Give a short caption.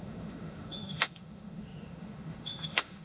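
Knife blade striking a plastic cutting board while slicing garlic and mushrooms.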